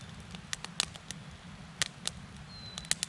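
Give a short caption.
Brush-pile fire of cut branches and log rounds crackling.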